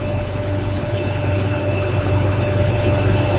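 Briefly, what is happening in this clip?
LPG-5 centrifugal spray dryer running.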